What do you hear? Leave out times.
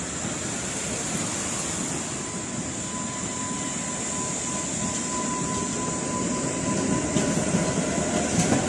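Tatra T5C5 tram running past at close range.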